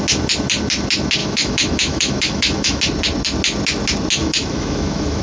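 Rapid, even hand-tapping on a person's head during a head massage: sharp pats at about six a second that stop shortly before the end. A steady train running noise carries on underneath.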